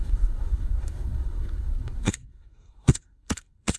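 Airsoft pistol firing four sharp shots: one about halfway through, then three more in quick succession near the end.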